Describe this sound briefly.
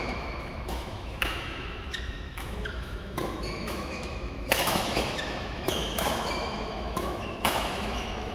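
Badminton rackets hitting a shuttlecock in a rally.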